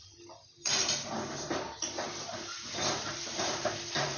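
A metal spoon clanks sharply against an aluminium kadhai about a second in, then scrapes and stirs stuffed okra frying in oil, with a steady sizzle under the strokes.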